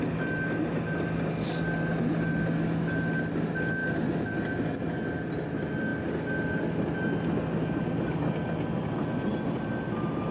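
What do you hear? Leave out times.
Wirtgen cold milling machine running under load, its engine and cutting drum making a loud, steady grinding as it mills asphalt.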